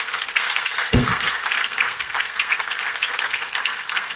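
Audience applauding, with a dense patter of many hands clapping throughout and a brief low sound about a second in.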